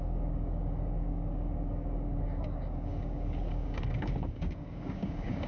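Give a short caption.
A car engine idling steadily, heard from inside the cabin.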